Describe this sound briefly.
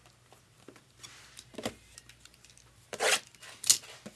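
Trading-card boxes and packs being handled, giving a few scattered rustles and taps.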